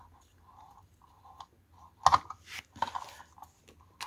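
Light clicks from handling a small tinplate live-steam toy car, with a sharp metallic click about two seconds in followed by a brief hiss, and another click near the end.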